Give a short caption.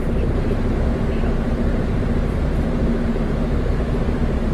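Double-decker bus diesel engine running steadily, a constant low rumble with a steady hum through it.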